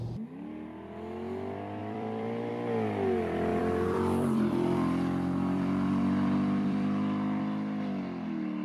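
Straight-piped 3.2-litre V8 of a 2001 Jaguar XJ8, exhaust open from the manifold, accelerating hard and heard from outside. Its pitch climbs, drops at an upshift about three seconds in, then climbs again and holds.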